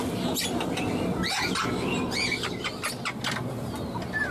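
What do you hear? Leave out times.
Rose-ringed (Indian ringneck) parakeet giving a string of short, sharp chirps and squeaks.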